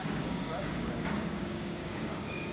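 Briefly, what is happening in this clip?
Steady machinery noise in a large, echoing factory hall, with short whining tones that come and go and a few louder knocks.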